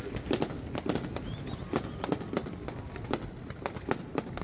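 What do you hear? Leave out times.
Fireworks display.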